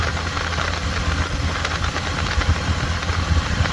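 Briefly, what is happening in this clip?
Bajaj commuter motorcycle's single-cylinder engine running steadily while riding at road speed, with a constant hiss of wind and road noise over it.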